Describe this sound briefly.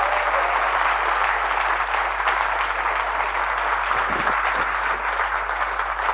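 Audience applauding: a full round of clapping in a large hall that sets in at once and slowly tapers off.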